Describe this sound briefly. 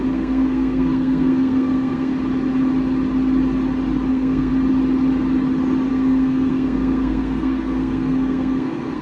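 Steady hum of a small motor or fan running, with one constant droning pitch and a faint higher whine over it.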